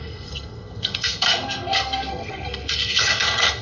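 Quick clusters of light clicks and clinks, like small hard objects clattering: one burst about a second in and another about three seconds in.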